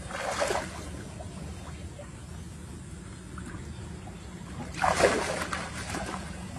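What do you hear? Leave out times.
Pond water splashing and sloshing as a person wades and gropes about in the shallows with her hands, in several separate bursts.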